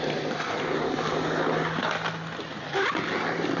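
Skateboard wheels rolling over smooth concrete, a steady rolling rumble with a sharp clack about two seconds in and another, louder, about a second later.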